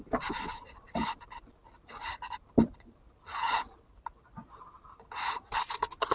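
Close handling noises of tall rubber boots being picked up and set down on concrete: a string of short, irregular rustles and scrapes, with one sharp knock about two and a half seconds in.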